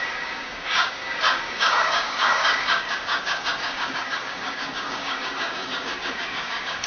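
Model steam locomotive's DCC sound decoder chuffing as the engine pulls away. The chuffs start about a second in and quicken to about four or five a second, with a louder burst of hiss near the end.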